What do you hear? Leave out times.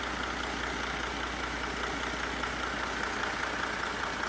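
2018 Detroit DD13 12.8-litre inline-six diesel engine idling steadily with an even, fast diesel clatter, run on a stand to test the used engine, its oil pressure gauge holding about 60 psi.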